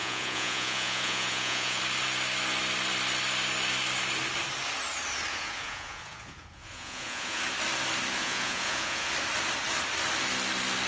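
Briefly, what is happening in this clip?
Corded electric drill with a side handle boring into a wall, running in three long bursts; each time the trigger is released the motor winds down with a falling whine.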